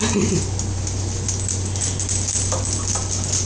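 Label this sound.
dog claws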